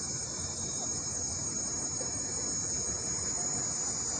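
A chorus of night insects such as crickets: a steady high-pitched trill with a second, evenly pulsing trill above it, and no thunder.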